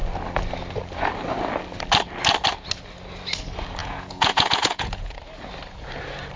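Airsoft electric rifle (Umbrella Armory LVOA-S AEG) firing: a few single sharp shots about two seconds in, then a quick string of about six shots about four and a half seconds in.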